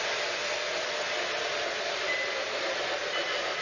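Model trains running on a layout: the steady whir of their electric motors and the rumble of metal wheels on the track.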